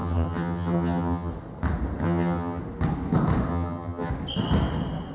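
A volleyball bounced again and again on a hard gym floor, each thud echoing in the large hall. One short, steady, high whistle blast sounds about four and a half seconds in, typical of the referee signalling the serve.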